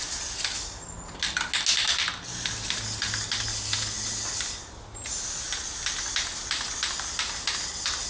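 Aerosol spray-paint can fired through a clip-on trigger handle (Krylon Snap and Spray): two long bursts of hissing spray with a short break about halfway. Sharp clicks rattle about a second in, and evenly spaced clicks, roughly three a second, run through the second burst.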